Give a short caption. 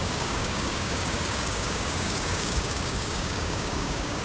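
Waterfall and cascading stream in a rock gorge, rushing steadily without a break.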